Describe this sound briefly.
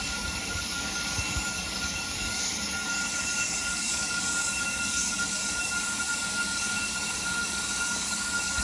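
BR Standard Class 9F steam locomotive Black Prince standing with steam hissing steadily from it, one continuous loud hiss with a faint high steady whine running through it.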